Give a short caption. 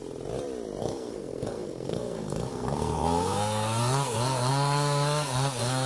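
Two-stroke chainsaw cutting through a sengon log, its engine speed repeatedly dropping and climbing again as the chain bites into the wood and the throttle is worked.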